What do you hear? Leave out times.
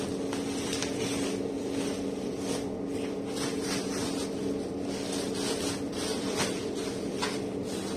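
Bubble wrap rustling and crinkling in short irregular bursts as it is handled and wrapped around a package, over a steady low hum.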